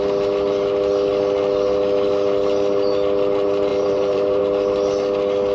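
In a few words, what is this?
metal lathe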